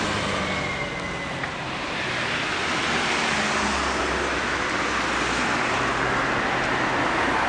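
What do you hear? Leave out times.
Road traffic passing on the street.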